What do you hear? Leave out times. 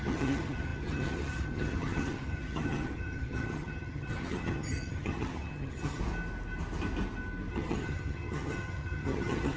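Freight train of autorack cars rolling past at speed: a steady rumble with a rapid, even clickety-clack of wheels over the rail joints, and a steady high ringing tone above it.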